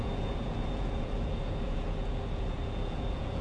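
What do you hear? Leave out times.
Inside the car of the PHX Sky Train, a rubber-tyred Bombardier Innovia APM 200 automated people mover, running along its guideway with a steady low rumble.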